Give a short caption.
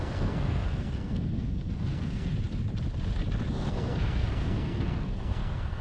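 Wind rushing over the microphone of a camera carried by a downhill skier, with skis scraping and hissing over packed snow. The noise is continuous and swells and eases through the turns.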